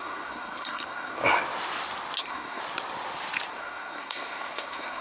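Knife and fork carving roast lamb on a wooden log board: quiet cutting with a few soft taps, and one sharp click about four seconds in.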